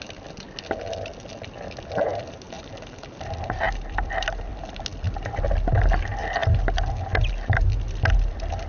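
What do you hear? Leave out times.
Muffled underwater sound.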